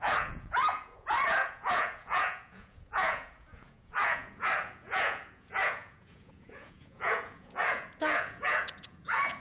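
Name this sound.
dog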